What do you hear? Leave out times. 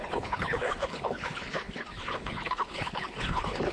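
A flock of Cornish Cross meat chickens clucking, many short calls overlapping without a break.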